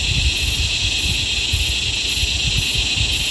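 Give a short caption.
Bush insects calling: a steady, high insect drone.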